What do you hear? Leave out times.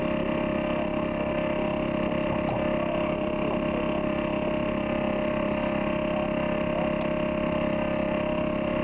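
An engine running steadily at constant speed, an even drone with a fixed pitch.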